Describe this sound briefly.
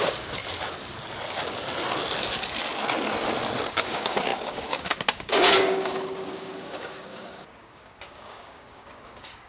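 Skateboard wheels rolling over concrete and asphalt, broken by several sharp clacks of the board popping and landing.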